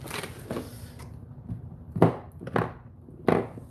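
Products being taken out of a cardboard shipping box: a handful of short knocks and scrapes of cardboard and packaging. The loudest come about two seconds in and again near three and a half seconds.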